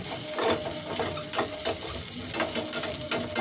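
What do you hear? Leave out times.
Ginger-garlic paste and onions sizzling in hot oil in a small steel kadai, with a metal spatula scraping and clicking against the pan as it is stirred.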